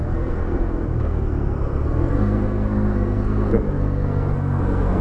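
Bajaj Dominar 250's single-cylinder engine, ridden while slowing down through the gears; its note changes pitch in steps several times as it is downshifted toward first gear. Wind and road rush on the helmet-camera microphone underneath.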